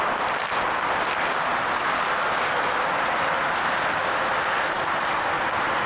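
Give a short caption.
Footsteps crunching on loose gravel, irregular short crunches and clicks, over a steady background hiss.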